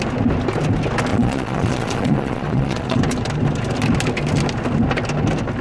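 Hail and heavy rain striking a car's roof and windows, heard from inside the cabin: a dense patter of sharp hits over a steady wash of rain. A low pulse repeats about once a second underneath.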